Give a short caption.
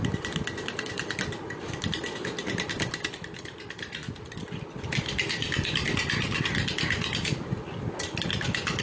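Metal spoon beating a raw egg in a small glass bowl.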